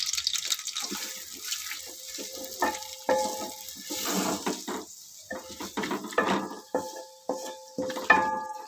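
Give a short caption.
A wooden spoon knocks and scrapes in an aluminium pot of chopped onions in ghee, and the pot gives a ringing tone after many of the knocks.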